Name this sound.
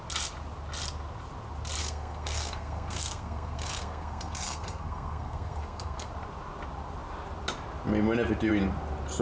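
ratchet wrench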